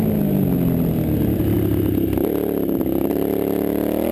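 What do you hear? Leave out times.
Quad bike (ATV) engine under way, heard from the rider's helmet. It revs up and drops back again and again as it shifts gears and the throttle comes off and on through the bends.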